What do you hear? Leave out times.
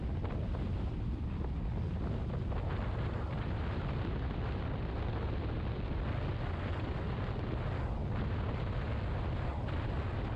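Steady low wind rumble buffeting the microphone of a camera on a motor scooter moving at road speed, with road and engine noise beneath.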